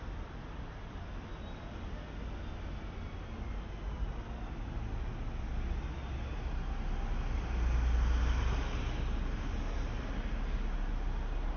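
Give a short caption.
Road traffic on a city street: a steady wash of cars going by.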